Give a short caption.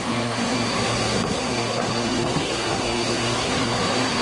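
Bissell vacuum cleaner running steadily through its hose wand with a high whine, sucking paper petals and glitter confetti off a shag rug. Its note and level shift a few times as the airflow changes, and scattered short clicks and rattles come as pieces go up the hose.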